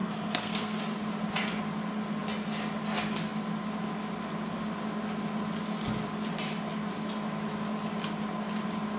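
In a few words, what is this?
welder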